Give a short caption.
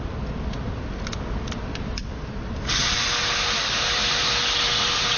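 Scattered metallic clicks of a ratchet wrench cracking bolts loose, over a low shop rumble.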